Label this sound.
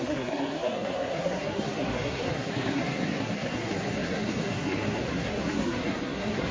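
freight train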